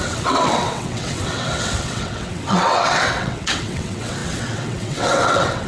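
A woman catching her breath after exertion: three faint, heavy exhalations a couple of seconds apart, the middle one loudest, with a single sharp click between the second and third.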